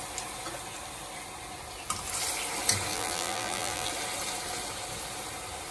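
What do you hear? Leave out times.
Banana pieces coated in brown sugar deep-frying in hot oil in a pan: a steady sizzle with a few sharp clicks.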